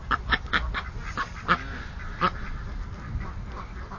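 Domestic duck giving a quick run of about five short quacks, then two more single quacks spaced about a second apart.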